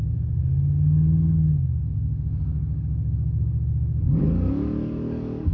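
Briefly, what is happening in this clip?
The V8 of a 1987 Chevrolet Monte Carlo SS, heard from inside the cabin on the move, running at a steady low drone.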